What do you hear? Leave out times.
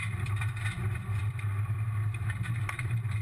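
Rally car driven at speed on a gravel stage, heard from inside the stripped-out cabin: the engine runs steadily under load over a constant rush of tyre and gravel noise.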